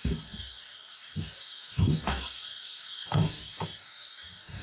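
Knocks and metal clanks as a hooked steel tyre lever bar is worked against a truck wheel's steel rim and boots press on the tubeless tyre to lever its bead off the rim. The loudest are about two seconds in and again past three seconds, over a steady high-pitched hiss.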